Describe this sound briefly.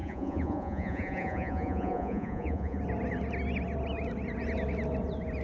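Canada goose goslings peeping constantly as they feed in a tight crowd.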